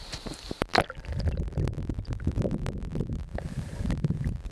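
A splash about a second in, then muffled gurgling and rumbling of river water with many small clicks, heard through a camera dipped under the surface of the stream.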